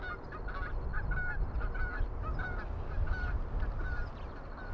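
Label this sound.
bird flock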